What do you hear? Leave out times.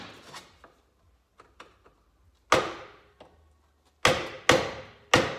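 Sharp metal tapping as a screwdriver is driven into the seam of a 1975 Kawasaki KE100's aluminium crankcase to pry the halves apart.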